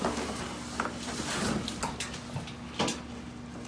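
A hand truck loaded with a glass display case being eased down carpeted stairs: a handful of irregular knocks and clunks, the loudest about three seconds in.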